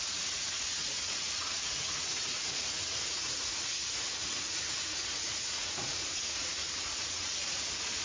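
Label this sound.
hiss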